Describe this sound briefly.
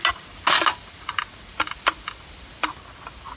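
Bacon sizzling quietly in an aluminium mess tin on a gas burner.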